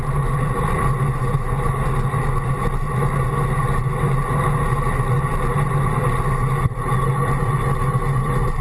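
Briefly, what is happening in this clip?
Steady rushing wind and road noise on a bicycle's handlebar-mounted action camera while riding, a constant droning rumble with a deep hum.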